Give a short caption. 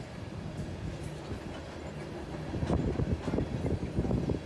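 Coal train hopper cars rolling past close by: a steady rumble of steel wheels on rail with a rapid clickety-clack of wheelsets over the track.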